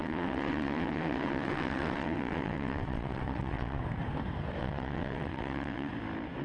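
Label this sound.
motorcycle engine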